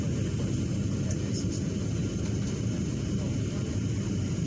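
Steady low rumble of jet engines and rushing air heard inside the cabin of a Boeing 737 airliner descending on approach to land.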